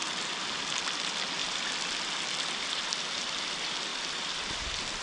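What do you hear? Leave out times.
Heavy rain pouring onto a lake's surface: a steady hiss of falling water with many sharp individual drop ticks.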